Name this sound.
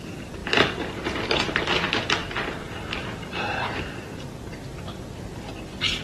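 popcorn chewing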